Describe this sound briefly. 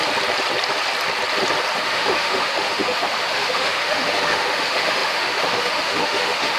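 Shallow, rocky creek flowing over a riffle: a steady, even rush of running water.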